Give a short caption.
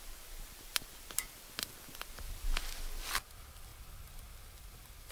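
Irregular sharp clicks and knocks, a dozen or so, some in quick clusters, over a low rumble.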